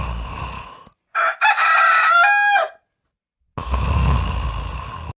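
A rooster crowing once, a stepped call about a second and a half long and the loudest sound here. Short stretches of steady low background noise come before and after it.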